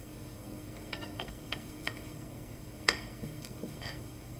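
Metal knife and fork clinking against a ceramic plate while cutting through a soft pancake: a few light clinks from about a second in, the loudest about three seconds in.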